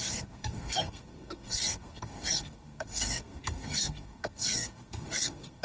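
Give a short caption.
A Kai Shun chef knife's edge being stroked back and forth on a wet King 6000 finishing water stone.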